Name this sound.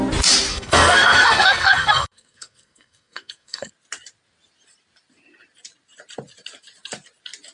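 cat paws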